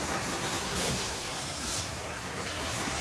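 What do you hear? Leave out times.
A herd of walruses stampeding into the sea, their heavy bodies splashing and churning the water over surf.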